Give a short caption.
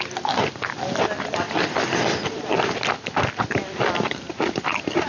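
A man chewing a raw madrone berry: faint, quick, irregular crunches and wet mouth clicks.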